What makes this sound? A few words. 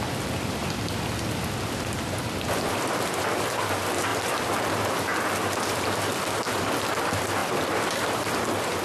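rain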